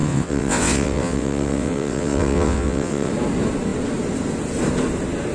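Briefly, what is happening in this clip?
Diesel train running on the line, heard from inside the carriage.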